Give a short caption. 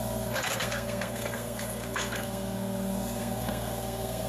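Mini excavator's diesel engine running steadily while it digs wet soil.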